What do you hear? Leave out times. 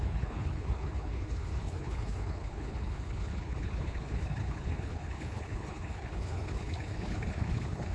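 Tractor engines running with a steady low rumble as they plough the field.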